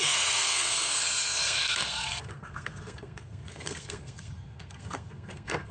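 A power drill boring a hole through a car's door trim panel, its high whine sagging slowly in pitch under load before it stops about two and a half seconds in. A few light clicks of handling follow.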